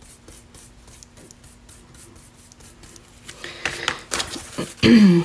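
Chippy brush spreading Mod Podge glue on the wood, heard as faint scratchy strokes about three a second, with louder rustling scrapes about three and a half seconds in. A short murmur of voice sounds about five seconds in.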